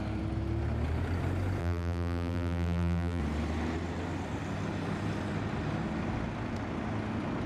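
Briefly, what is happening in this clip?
Heavy Mercedes-Benz fire engines driving past with their diesel engines running.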